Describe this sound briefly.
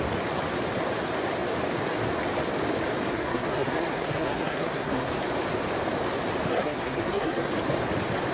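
Steady rushing of running water.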